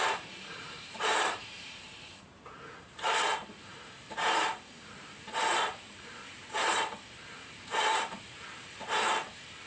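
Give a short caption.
A clear latex balloon being blown up by mouth.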